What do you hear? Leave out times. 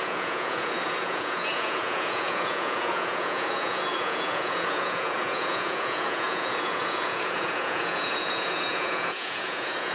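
Passenger train running on the rails.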